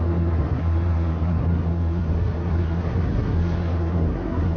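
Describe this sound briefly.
Boat underway at speed: a steady low engine hum over rushing water from the hull and wake, with wind buffeting the microphone.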